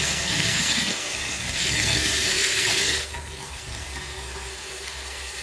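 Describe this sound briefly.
Kitchen tap running into the sink.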